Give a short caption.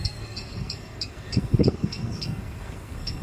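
Green sandpiper calling on and on while standing still: long runs of short, sharp, high notes in quick succession, broken by brief pauses.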